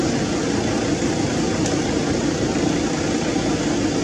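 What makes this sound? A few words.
background noise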